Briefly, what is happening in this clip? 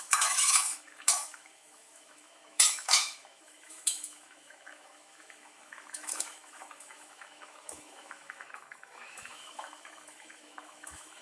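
Metal utensils clinking and knocking against a stainless steel cooking pot as vegetables are tipped and stirred into simmering dal.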